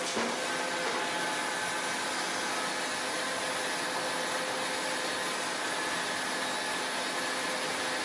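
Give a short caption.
Sawmill machinery running: a large circular head saw spinning with a steady whine while logs are fed through and sawn.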